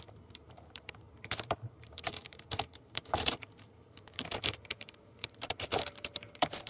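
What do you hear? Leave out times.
Hands digging through damp soil in a plastic worm bin, played fast-forwarded: a faint, quick, irregular patter of small clicks and rustles.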